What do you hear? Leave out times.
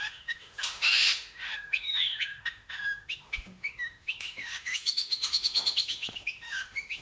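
Caged cucak kombo songbird singing at full volume in a long run of varied chirping phrases.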